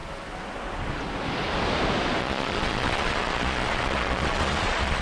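Sea waves washing onto the shore, one surge building about one and a half seconds in and easing off near the end, with wind buffeting the microphone.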